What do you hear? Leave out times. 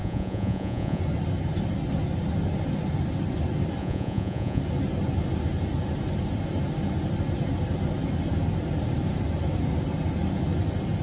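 Steady roar of an airliner in flight heard inside its lavatory, strongest in the low range.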